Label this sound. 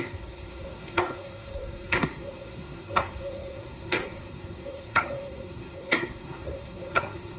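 wall clock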